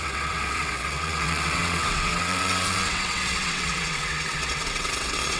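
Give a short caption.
Onboard sound of a rental go-kart's engine running hard through a lap, its pitch climbing as it accelerates and dropping as it slows for corners, several times over.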